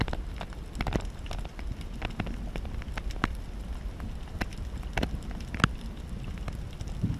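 Underwater ambience heard through a submerged camera: scattered sharp clicks and crackles, a few a second, over a low steady rumble of the water, with one louder click about five and a half seconds in.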